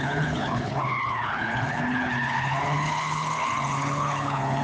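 A car drifting on asphalt: tyres squealing continuously as it slides, with its engine running hard underneath.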